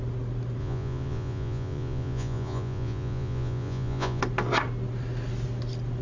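A few small metal clicks and snips as orthodontic ligature cutters cut steel ligature wire on a dental model: faint ones about two and a half seconds in, then a quick run of sharper clicks near the five-second mark. A steady low hum runs under them.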